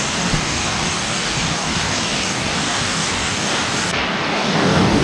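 Steady rushing noise of a waterfall, growing louder near the end as it comes closer.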